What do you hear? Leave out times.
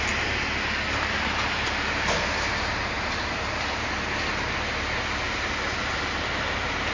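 Steady low rumble of a heavy machine's diesel engine running at the demolition site.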